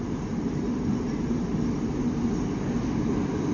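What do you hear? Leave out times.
Alsthom diesel-electric locomotive hauling a container freight train, its engine drone and rail rumble growing steadily louder as it approaches.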